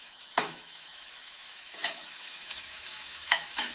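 Chopped vegetables sizzling in hot oil in a stainless steel pot while a metal spoon stirs them, with four sharp clinks of metal on the pot, the loudest about half a second in.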